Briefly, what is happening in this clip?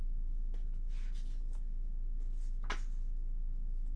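Pages of a glossy photobook being turned and handled, with scattered paper rustles and snaps.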